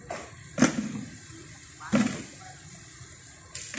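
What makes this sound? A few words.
knocks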